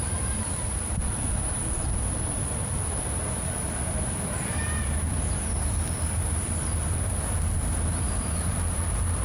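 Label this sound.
bird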